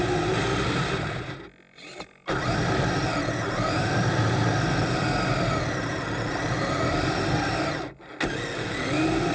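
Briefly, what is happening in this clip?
Upgraded electric drive motors and gearboxes of a Kyosho Blizzard RC snowcat on metal tracks whining, the pitch rising and falling with the throttle as its front blade pushes snow.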